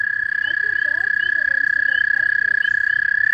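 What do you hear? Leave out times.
American toad calling with its vocal sac puffed out: one long, steady, high-pitched trill that runs on unbroken.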